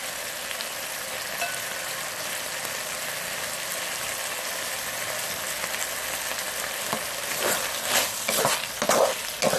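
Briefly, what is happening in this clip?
Corn kernels with minced pork and carrot sizzling in a metal wok.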